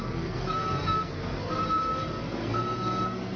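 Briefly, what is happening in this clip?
JCB Loadall telehandler's diesel engine running.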